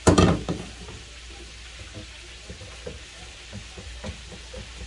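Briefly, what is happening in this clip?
Clinks and knocks of a utensil and a plastic pitcher of tea being stirred and handled at the sink, over a faint sizzle of chicken frying.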